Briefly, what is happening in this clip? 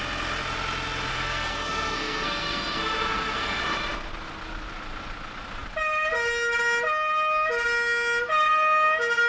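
A heavy old fire truck engine (Robur LO) runs low as the trucks pass.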